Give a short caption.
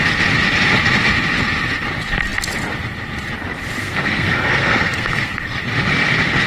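Wind rushing over an action camera's microphone as a bicycle rolls downhill, with a steady hum and rumble from the riding running throughout.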